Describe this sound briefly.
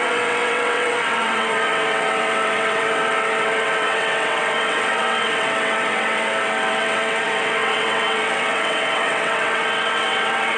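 Electric chilli grinder (pulverizer) running steadily.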